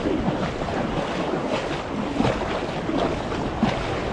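Small waves washing and lapping in shallow water, with a few brief splashes and wind on the microphone.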